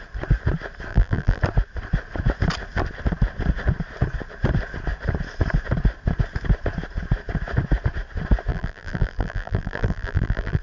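Hurried footsteps of a hunter on a leaf-littered forest trail, a quick irregular run of thuds and crunches with clothing and gear knocking against the body-worn camera. A steady high drone continues underneath.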